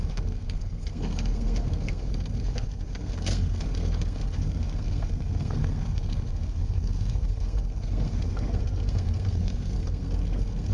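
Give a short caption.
Seat Leon 1M driving: a steady low rumble of engine and tyre noise.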